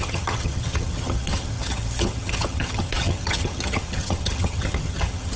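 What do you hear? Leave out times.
Hands shuffling a deck of oracle cards: a continuous run of quick, light card clicks and slaps, over a steady low electrical hum.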